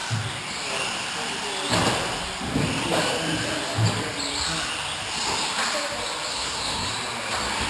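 Indistinct chatter of several people in a large, echoing hall, with a few sharp knocks.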